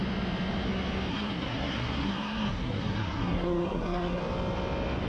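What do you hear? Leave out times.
Onboard sound of a 675 three-cylinder sport motorcycle ridden hard on track: the engine revs climb through the gears, stepping back down at each shift, over heavy wind rush.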